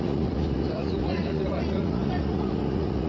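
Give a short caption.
A motor running steadily and loudly close by, a continuous low drone with no change in pace, with indistinct voices over it.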